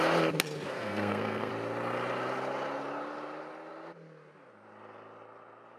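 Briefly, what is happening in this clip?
Alfa Romeo MiTo engine accelerating, its pitch climbing.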